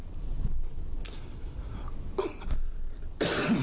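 A man coughing three times, about a second apart, the last cough the loudest.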